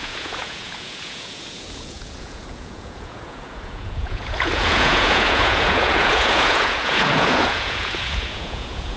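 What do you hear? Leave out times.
Ocean surf.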